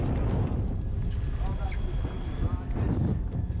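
Wind buffeting the microphone on an open boat at sea, a loud, rough rushing noise, with faint voices in the background.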